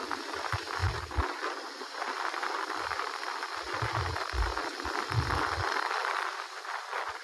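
Wind rushing over the camera microphone on a moving motorcycle, a steady hiss broken by irregular low buffeting gusts.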